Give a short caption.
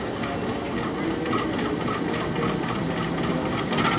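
Diesel locomotive's engine running as it pulls slowly away along the station tracks.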